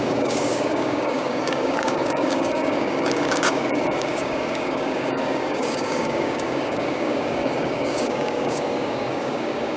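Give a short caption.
Car engine and road noise heard from inside the cabin while driving slowly, the engine note drifting gently up and down. Scattered sharp clicks and rubbing sounds over it.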